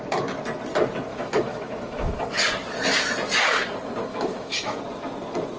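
Home-built power feed on a Frontier OS27 sawmill running at low speed: an electric wheelchair motor drives the sawmill head along its track by roller chain over sprockets and idler pulleys. The chain gives faint, regular clicking, with a few brief rustling swishes in the middle.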